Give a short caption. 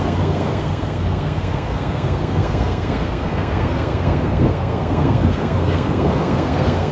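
Sea waves washing against a rocky shore, with wind buffeting the microphone.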